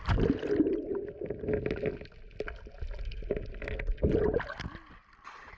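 Sea water sloshing and gurgling against a GoPro action camera held at the waterline, with irregular small splashes and clicks.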